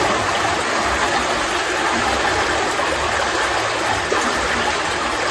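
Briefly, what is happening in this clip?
Fast, deep creek in high spring flow, a steady rush of water.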